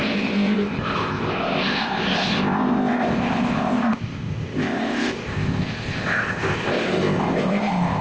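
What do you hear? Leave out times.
Rally car engines, among them Mk2 Ford Escorts, revving hard at full throttle as the cars pass one after another; the engine note climbs and drops again and again with the gear changes.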